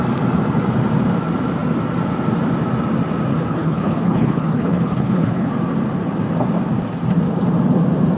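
Steady road and tyre noise heard inside a moving car's cabin, a low, even rumble that grows slightly louder near the end.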